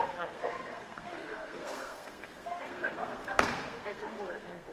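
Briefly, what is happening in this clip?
A basketball bouncing on a sports-hall floor.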